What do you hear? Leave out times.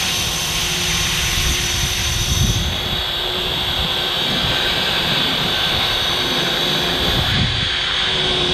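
Electric Walkera V450D03 450-size RC helicopter in flight, its motor and rotor blades giving a steady high whine and buzz whose tone sweeps as it moves about. Wind buffets the microphone with a low, uneven rumble.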